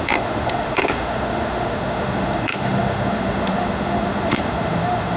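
A handful of small sharp clicks and taps from fingers handling a laptop broadband card and its metal bracket while fitting its cable connector, including a quick pair about a second in and the loudest one near the middle. A steady faint hum runs underneath.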